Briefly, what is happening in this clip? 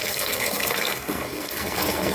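A faint, steady trickle of petrol and water being poured from a measuring tube into a bottle without a funnel.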